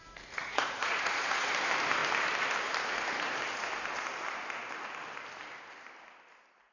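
Audience clapping, starting about half a second in, holding steady and then fading out near the end.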